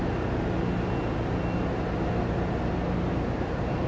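Ship's engine-room machinery running: a steady drone with constant low hums under an even mechanical hiss.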